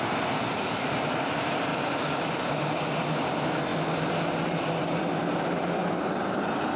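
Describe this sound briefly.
Twin Williams FJ44-2C turbofans of a Cessna Citation CJ2 running, loud and steady with a hissing whine, heard from close behind the jet.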